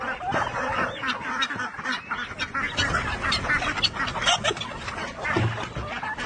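A large flock of chickens clucking and squawking as they crowd in to be fed, with many quick wing flaps and scuffles among them.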